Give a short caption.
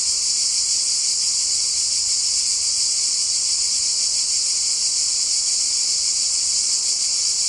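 Dense, steady chorus of cicadas, a high shrill drone with no breaks.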